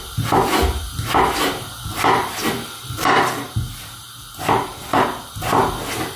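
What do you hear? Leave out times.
Kitchen knife cutting raw potatoes into small cubes on a wooden cutting board.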